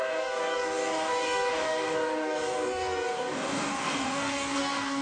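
Sound-equipped model diesel locomotive blowing its multi-note horn for about three and a half seconds as it runs toward the camera, then a single lower steady tone takes over, over the steady running noise of the train on the track as it passes close.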